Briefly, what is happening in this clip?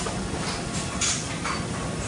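Automatic printing machine running.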